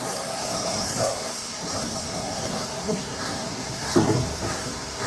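Narrow-gauge steam-hauled train running along the line, heard from a carriage: steady rolling noise with repeated clicks from the wheels over the track and a louder knock about three and a half seconds in.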